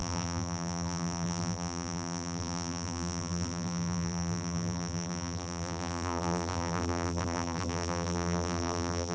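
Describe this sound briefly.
Steady high-pitched insect chorus, crickets chirring without a break, with faint hoofbeats of a cantering horse on turf.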